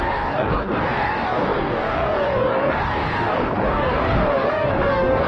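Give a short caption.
Racing quadcopter's four Emax RS2205 2600KV brushless motors spinning GemFan 5050 tri-blade props, heard from the onboard camera: a buzzing whine that keeps rising and falling in pitch with the throttle.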